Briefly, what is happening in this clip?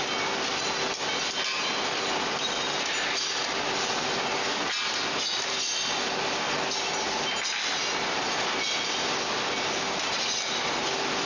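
Steady, loud din of a leaf spring quenching machine and its workshop: a constant hum with irregular metal clanks as hot leaf springs are handled with tongs and loaded into the press.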